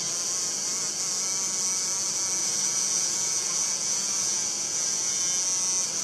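Dentsply EndoActivator sonic handpiece buzzing steadily with its tip in water. It switches on just after the start and stops suddenly about six seconds later, a high buzz whose pitch wavers slightly.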